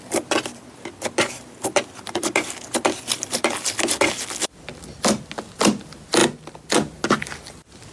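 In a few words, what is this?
slime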